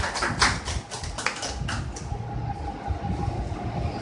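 A handful of irregular sharp clicks in the first second and a half, then a quieter room with a faint steady hum.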